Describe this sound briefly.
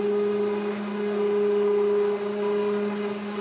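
CNC 3040 router's spindle running with a steady, high whine while its V-bit engraves a wooden board.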